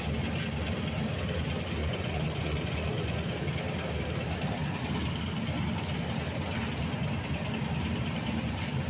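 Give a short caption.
Kartar 4000 combine harvester running steadily under load while cutting wheat, a dense mix of engine and machinery noise.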